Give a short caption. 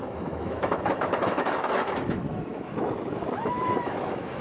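Expedition Everest roller coaster train running fast along its track, heard from a seat on board: a steady rush and clatter.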